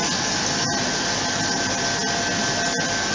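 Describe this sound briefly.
Steady whirring hiss with a few faint held hums, from the aquarium's running filter and air pumps.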